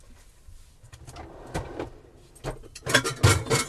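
Saucepans and lids being taken out of a cupboard and handled: scattered knocks and clanks, becoming a dense, loud clatter in the last second.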